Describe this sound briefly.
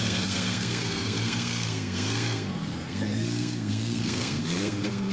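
Demolition-derby minivan engines revving hard and easing off again and again, their pitch rising and falling as the vans push against one another.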